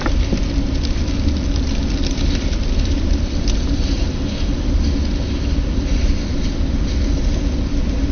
while windows are open, Maribor, Slovenia - owl love calls
night birds, light snowflakes on paper, low traffic and gas furnace sounds